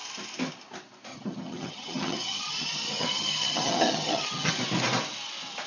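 Radio-controlled model tracked loader driving and turning on its tracks: small electric drive motors and gearboxes whining, the pitch rising and falling around the middle, with clicks and knocks throughout.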